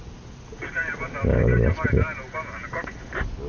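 A faint, tinny voice, narrowed as if heard through a radio or phone speaker, lasting about two seconds from about half a second in, with a brief low murmur in the middle.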